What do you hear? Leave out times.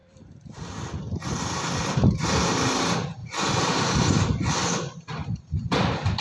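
Electric screw gun driving self-drilling roofing screws through corrugated aluminium-zinc coated steel (tôn lạnh) roof sheets.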